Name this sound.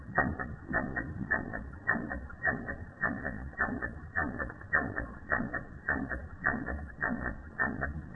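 steam engine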